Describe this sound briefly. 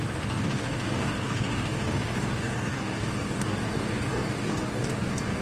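An engine idling steadily, with a few faint light clicks over it.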